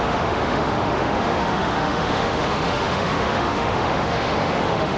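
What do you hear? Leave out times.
Loud, steady rush of freefall wind blasting over the microphone of a camera falling with skydivers.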